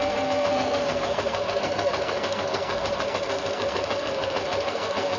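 Janome 523H sewing machine running steadily, stitching a narrow rolled hem through the hemmer foot. It gives an even motor hum with a fast, regular needle beat.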